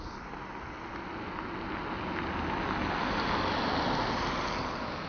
Sound effects > Vehicles
tampere car11
automobile, car, vehicle